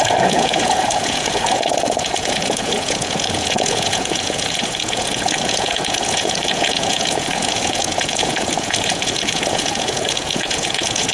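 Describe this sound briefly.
Underwater ambience on a coral reef: a steady water hiss with many scattered sharp clicks and crackles.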